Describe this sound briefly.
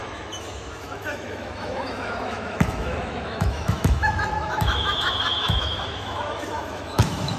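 Volleyball rally in a reverberant gymnasium: a handful of sharp smacks as the ball is struck and hits the court.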